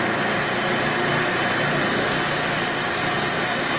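Ridgid oscillating spindle sander running, with the hiss of a wooden piece being sanded against the spinning drum starting about a third of a second in.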